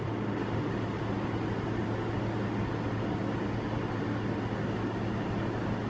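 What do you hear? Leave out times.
Steady low hum with an even hiss over it, unchanging throughout.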